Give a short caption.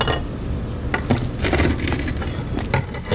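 Concrete roof tiles scraping and knocking against each other as a tile is worked loose and lifted out by hand, an irregular run of gritty rubbing and short hard clicks.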